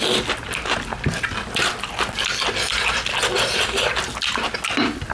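Close-miked eating sounds: wet chewing and lip-smacking as mouthfuls of mutton curry and rice eaten by hand are chewed, with irregular short smacks and clicks a few times a second.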